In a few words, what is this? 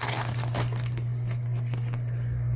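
card pack wrapper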